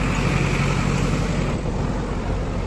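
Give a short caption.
Tractor diesel engine running steadily under way, heard from the driver's seat of a Massey Ferguson tractor on a dirt track.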